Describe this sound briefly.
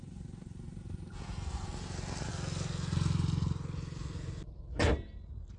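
Small three-cylinder petrol engine idling with a low steady rumble.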